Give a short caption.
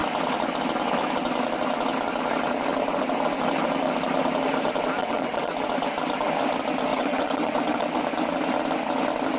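Drag car engine idling steadily, a fast, even pulsing with no revving.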